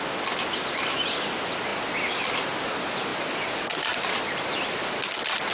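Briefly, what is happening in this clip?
Camera shutters clicking at irregular intervals, sometimes in quick pairs, over a steady outdoor hiss.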